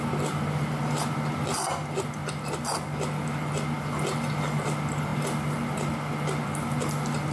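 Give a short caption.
A person eating with their hands: chewing.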